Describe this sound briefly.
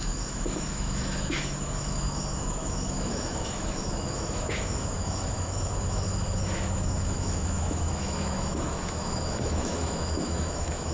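Insects chirring steadily in one high, even tone, with a low hum underneath and a few faint scattered clicks.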